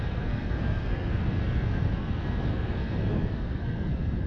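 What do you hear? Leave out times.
Heavy wind rushing over the microphone of a camera in flight, with a steady high-pitched whine that wavers slightly in pitch.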